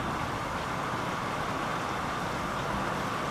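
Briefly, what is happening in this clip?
Heavy tropical-storm rain and wind: a steady hiss of downpour with a gusty low rumble, picked up through a waterproof camera housing.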